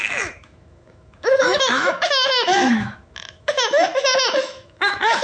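A toddler laughing in high-pitched peals of quick ha-ha-ha pulses. A laugh trails off at the start, then after a pause of about a second come three more bouts, the last still going at the end.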